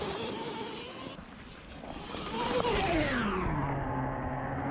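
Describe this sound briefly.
Cake Kalk OR electric motocross bike's electric motor whining, rising and falling in pitch with speed, over tyre noise on a leaf-covered dirt trail.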